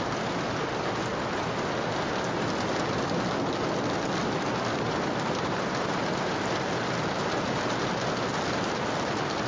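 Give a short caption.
Steady rain falling.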